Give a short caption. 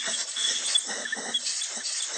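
Aerosol carburetor cleaner sprayed from its straw onto the engine's carburetor mating surface to clean off debris.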